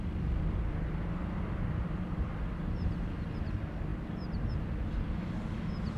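A Fairchild C-123 Provider on approach to land, its two Pratt & Whitney R-2800 radial piston engines giving a steady low drone.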